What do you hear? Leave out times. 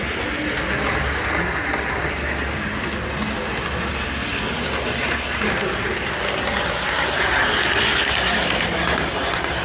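Model trains running on a layout, with people talking faintly in the background.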